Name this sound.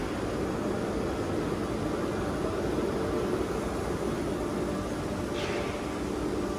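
factory machinery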